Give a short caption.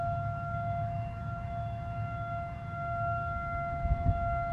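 Federal Signal 2001-SRN outdoor warning siren sounding its steady alert tone: one held pitch, swelling and fading gently in loudness.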